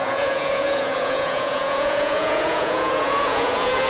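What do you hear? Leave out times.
Formula One cars' engines running at high revs, several at once, their pitch gliding up and down as they accelerate and lift off around the circuit.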